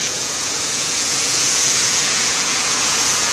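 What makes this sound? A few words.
rain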